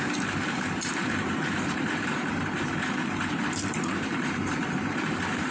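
Steady low mechanical hum, with a few faint clicks of chewing and of fingers working in rice.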